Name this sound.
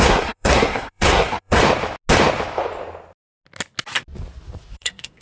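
pistol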